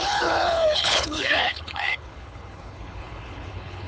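A man's voice crying out and groaning in pain, from an anime's English dub, for about two seconds, then quieter.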